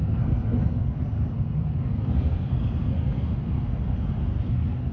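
Steady low rumble inside the passenger cabin of a Tohoku Shinkansen Hayabusa train running at speed on the line.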